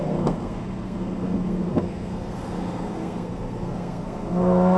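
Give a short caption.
Tuned 2007 Nissan 350Z's 3.5-litre VQ35HR V6, with cams, headers, intake and exhaust, heard from inside the cabin: a steady drone while cruising.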